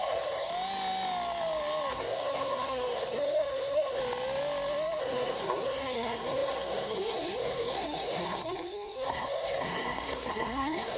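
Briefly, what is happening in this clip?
Hand-held rotary grinder with a greased bit porting the exhaust port of an aluminium cylinder head. It is a high whine whose pitch wavers and sags as the bit bites into the metal.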